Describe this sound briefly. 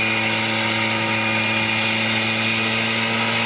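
Homemade single-seat helicopter's engine running steadily as it taxis with its main and tail rotors turning: a loud, even drone with a thin high whine over it.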